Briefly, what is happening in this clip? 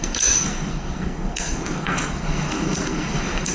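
Small metallic clicks and clinks of a chainsaw's saw chain and bar being handled by hand.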